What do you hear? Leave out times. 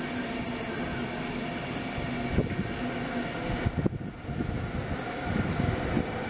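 Passenger train of Swiss SBB coaches rolling past close by, its wheels running and clattering on the rails, with a thin high squeal over the rolling noise.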